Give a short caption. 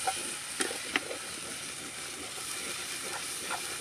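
Onion, ginger-garlic and turmeric masala frying in oil in a kadhai, a steady sizzle, with a metal ladle scraping and clicking against the pan now and then as it is stirred. The masala is being bhuna, fried down until the spices cook through.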